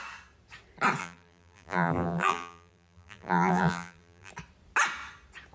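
Pomeranian puppy barking: about five short barks roughly a second apart, one of them longer and growly.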